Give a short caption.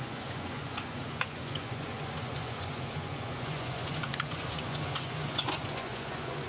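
Battered vegetable fritters deep-frying in a pot of hot oil, a steady bubbling sizzle, with a few light metal clicks from tongs and a strainer. A steady low hum runs underneath.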